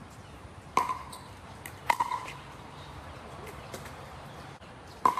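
Pickleball paddles knocking a hollow plastic pickleball: three sharp, ringing pocks, about half a second in, around two seconds in and near the end, with a few fainter ticks between them.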